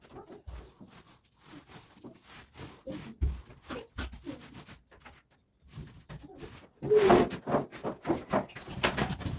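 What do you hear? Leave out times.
Paint roller on an extension pole rolling paint onto a wall, rubbing in uneven back-and-forth strokes.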